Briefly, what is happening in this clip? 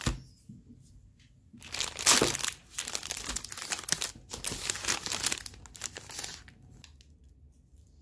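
Plastic stroopwafel packaging crinkling and rustling as it is handled and opened.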